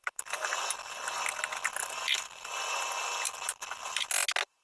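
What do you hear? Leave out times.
A wood chisel, pushed by hand, paring and scraping out small hinge mortises in a cherry case to square up their routed corners: a series of scraping strokes with a few short, louder cuts.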